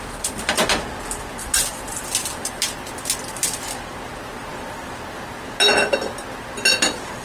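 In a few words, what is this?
cucumber rubbing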